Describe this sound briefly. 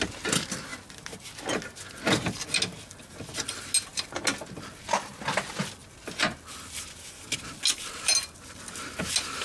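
Metal hand tools on a car's front suspension.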